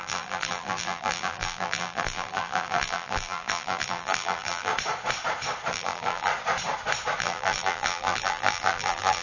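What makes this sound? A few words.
hammer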